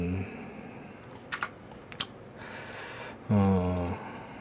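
Scattered clicks and taps from a computer keyboard and mouse, a handful of isolated strokes. Two short wordless vocal sounds come from a low voice, about half a second and three and a half seconds in.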